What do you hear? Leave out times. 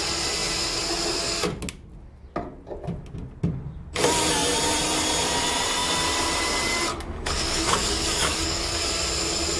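Cordless drill-driver running in several bursts while driving fasteners on a car's exhaust fittings. The motor pitch wavers up and down in the first long run.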